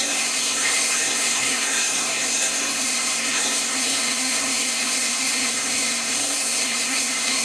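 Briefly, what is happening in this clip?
Handheld rotary tool with a small sanding drum running steadily at a high-pitched whine as it sands a curved groove into maple wood. The pitch wavers slightly when the drum is pressed into the wood.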